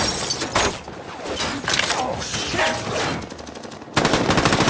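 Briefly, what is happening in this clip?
Sustained automatic fire from a belt-fed light machine gun in long rapid bursts.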